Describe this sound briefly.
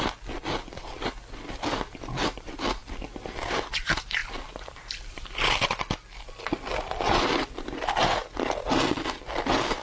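Crisp, dense crunching as a person bites into and chews blocks of dry, powdery frost-coated ice, one crackling crunch rapidly after another.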